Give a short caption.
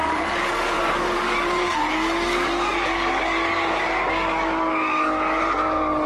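BMW drift cars sliding sideways: engines held high in the revs, their pitch rising and falling with the throttle, over continuous tyre screech.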